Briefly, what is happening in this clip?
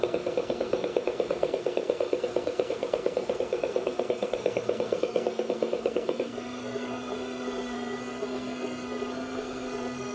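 Radio-controlled model tank with plastic motors and gears.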